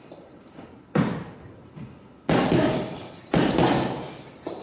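Gloved punches landing on a heavy bag and squat-jump landings during a jab-cross and squat-jump drill: three sharp thuds about a second apart, each ringing out as the bag and its fittings rattle.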